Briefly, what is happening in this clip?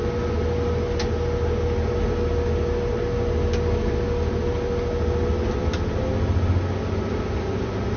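Cabin noise inside a moving Class 175 diesel multiple unit: a steady low rumble from the wheels on the rails and the underfloor diesel engine.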